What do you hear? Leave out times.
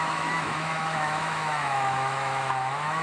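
A small engine running at high revs, its pitch wavering up and down as the load changes.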